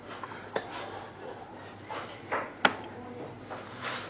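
Metal spoon clinking against a bowl during eating: three sharp clinks, one under a second in and two close together past the halfway point.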